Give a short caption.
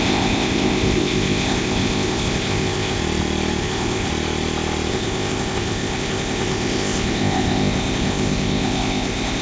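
Small motorcycle's engine running steadily under way, heard from on the bike over wind and road hiss; the engine note shifts a few times.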